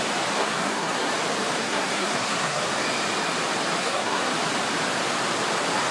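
Steady rush of water from a FlowRider surf simulator: a fast sheet of pumped water streaming up the padded slope beneath a bodyboarder.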